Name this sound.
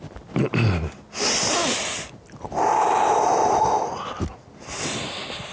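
nose blowing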